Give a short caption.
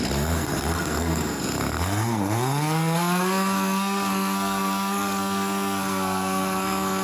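Echo GC36 36cc two-stroke chainsaw started and revved up.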